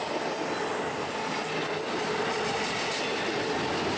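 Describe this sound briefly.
Double-stack intermodal freight train's container well cars rolling past at close range, a steady noise of steel wheels running on the rails.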